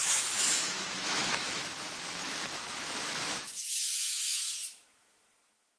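A rough, steady hiss for nearly four seconds, then a brighter, thinner hiss that fades out about five seconds in.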